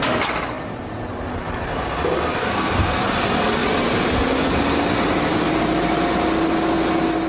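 Elevator car in motion: a steady mechanical rumble with a whine that slowly rises in pitch from about one and a half seconds in, cutting off suddenly at the end.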